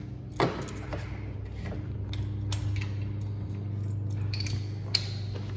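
Scattered light metallic clicks and clinks as a small chrome part and its bolts are handled and fitted by hand against a V8 engine block, over a steady low hum.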